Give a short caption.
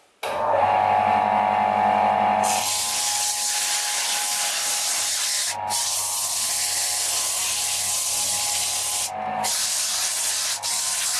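Sandpaper held against a pine-and-walnut vase spinning on a wood lathe: a steady, loud sanding hiss over the lathe's motor hum.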